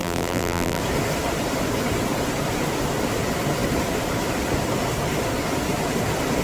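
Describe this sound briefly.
Small waterfall pouring down a rock chute into a pool: a steady, unbroken rush of falling and splashing water.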